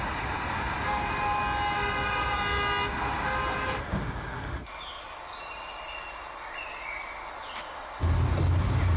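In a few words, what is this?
street traffic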